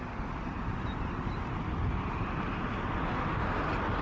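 Wind buffeting the microphone outdoors: an unpitched rush with a rumble underneath that grows gradually louder.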